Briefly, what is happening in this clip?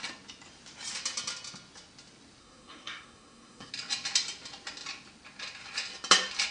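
Scattered light metallic clicks and scrapes of a lock nut being turned by hand onto a threaded nub through a sheet-metal light-fixture pan.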